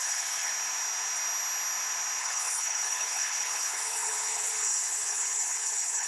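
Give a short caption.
Mostly Printed CNC's router spindle running at full speed, driving a single-flute end mill through 6061 aluminium plate: a loud, steady high-pitched whine over the continuous hiss of the cut.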